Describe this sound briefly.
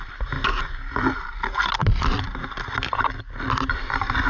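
Leaves and twigs rustling and scraping close to the microphone in irregular crackles, over a steady low wind rumble.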